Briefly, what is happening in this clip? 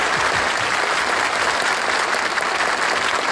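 Audience applauding.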